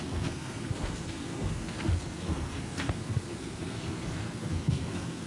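Handling noise from a handheld microphone as it is carried across the room and passed to another person: a low, uneven rumble with a few sharp knocks.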